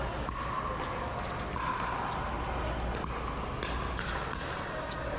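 Pickleball paddles striking the ball in a quick rally at the net: sharp, irregular pops that come faster in the second half, over the steady hum and echo of a large indoor hall.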